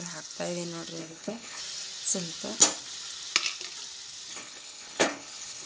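Tomato masala frying in a steel kadai with a steady sizzle, while a steel spoon stirs it, giving a few sharp clicks against the pan in the second half.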